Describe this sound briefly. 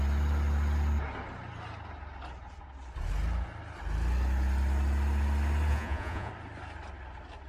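Heavy six-wheel-drive log truck's engine revving hard in about four long bursts.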